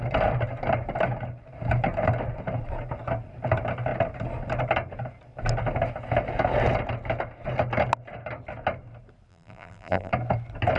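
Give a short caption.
Box-style crab trap being shaken and jerked underwater by a sea lion tugging at the salmon-head bait: a busy, muffled clatter of knocks, rattles and scrapes from the trap's frame and bait lines, heard through a waterproof camera housing. It pauses briefly a few times.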